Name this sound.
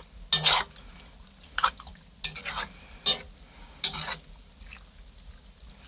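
stirring spoon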